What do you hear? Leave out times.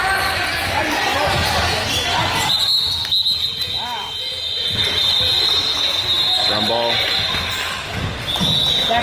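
Basketball bouncing on a hardwood gym court amid players' and spectators' voices, echoing in a large hall.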